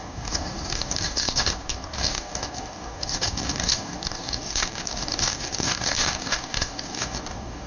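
A shiny plastic trading-card pack wrapper being crinkled and torn open by hand, a run of crackling rips with the loudest near the middle and late on, stopping shortly before the end as the cards come out.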